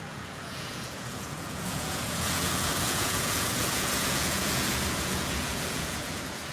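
Steel roller coaster train running past on its track, a rumble that swells to a peak about halfway through and then fades away.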